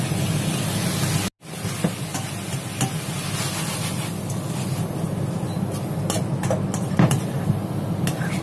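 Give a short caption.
Cauliflower and chicken strips sizzling in a steel wok as a spatula stirs and tosses them, the cauliflower nearly cooked through.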